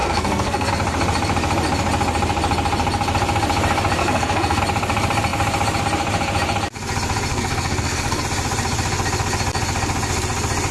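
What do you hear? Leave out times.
Motor-driven paddy thresher running steadily at speed while bundles of rice stalks are fed into its drum.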